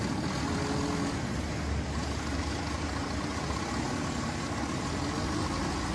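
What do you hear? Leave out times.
A vehicle engine running steadily amid background noise, its pitch drifting slowly up and down.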